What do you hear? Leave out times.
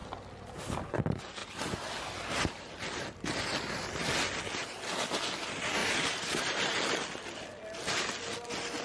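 Close rustling and handling noise right at the microphone, as if cloth or plastic is brushing over it.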